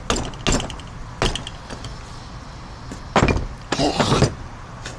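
Hammer striking a carburetor body to knock a float bowl loose: a few sharp metallic taps in the first second and a half, then two louder clattering bursts about three and a half and four seconds in as parts shift and come free.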